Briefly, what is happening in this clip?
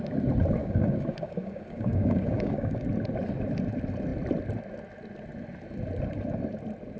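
Air bubbling out of a sea-walking diving helmet, heard underwater: a low rushing gurgle that swells and fades in surges, with faint scattered clicks.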